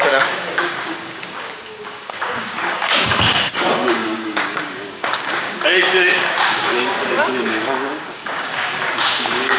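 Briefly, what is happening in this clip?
Table tennis ball clicking rapidly back and forth off the rackets and the table during rallies, with pauses between points. Background chatter of voices carries on underneath.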